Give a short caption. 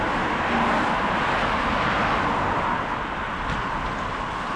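Road traffic noise heard while cycling, over a steady low rumble.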